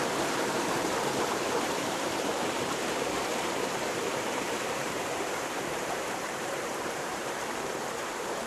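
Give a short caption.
Steady rushing of a shallow stream's water running over rocks and small cascades.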